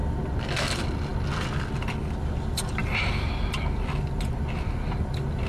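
Car air conditioning running with a steady low hum and hiss, under sips of an iced drink and chewing of frozen passion fruit bits, with a few small clicks and crunches.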